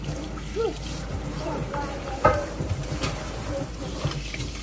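Water spraying from a kitchen faucet's pull-down sprayer onto a baby goat's wet coat in a stainless steel sink. A brief cry is heard about two and a half seconds in, with shorter pitched sounds near the start.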